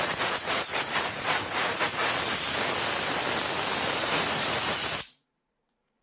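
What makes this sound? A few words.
compressed air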